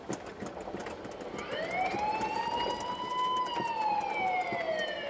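Police car siren starting up about two seconds in, giving one slow wail: a rise in pitch, a long hold, then a slow fall. Steady road noise and scattered light clicks run underneath.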